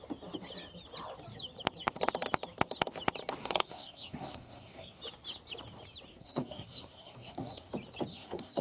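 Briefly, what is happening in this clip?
Chicks peeping in many quick, high chirps while a mother hen clucks now and then.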